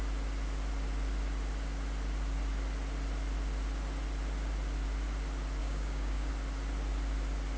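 Steady low electrical hum with a faint even hiss: the background noise of the recording, with no other sound standing out.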